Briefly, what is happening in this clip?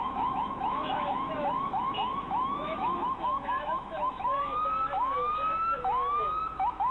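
Emergency-vehicle sirens in heavy city traffic, several overlapping.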